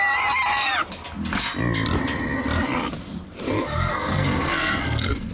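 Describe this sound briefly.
Kunekune pigs grunting close by.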